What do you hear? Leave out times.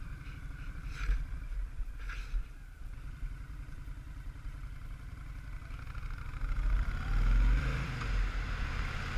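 Honda VTX1300 V-twin engine rumbling at low speed.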